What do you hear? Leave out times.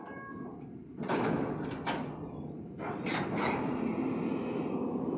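SANY reach stacker lifting a loaded steel shipping container off a stack.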